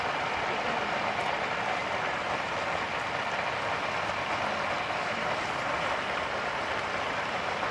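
Whole masala-coated chickens deep-frying in hot oil: a steady sizzling and bubbling.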